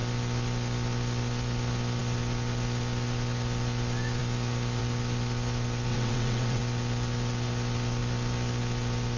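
Steady low electrical hum with fainter higher tones stacked above it.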